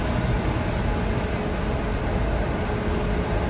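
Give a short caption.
Steady engine drone and road rumble of a 2019 Freightliner Cascadia semi-truck cruising on the highway, heard inside the cab.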